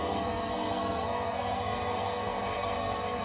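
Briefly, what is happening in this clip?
Vacuum pump running steadily, evacuating a sealed vacuum chamber.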